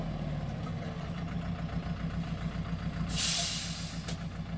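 Diesel dump truck engine idling with a steady, pulsing drone. About three and a half seconds in, a short sharp hiss of air breaks over it, the air brakes venting.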